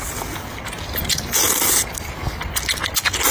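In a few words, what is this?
noodle slurping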